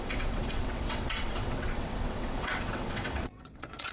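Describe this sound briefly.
Hand ratchet clicking in about five short runs as a bolt is tightened into a black steel ladder bracket. Before that, a few light clicks of metal parts being handled over a steady low hum.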